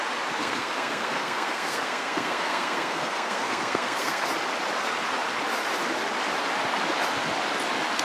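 Meltwater stream running under and through the snow: a steady, unbroken rush of flowing water.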